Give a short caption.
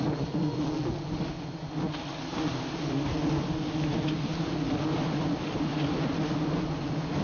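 A dense swarm of wild honeybees buzzing in a steady, unbroken drone, as colonies are disturbed during the honey harvest.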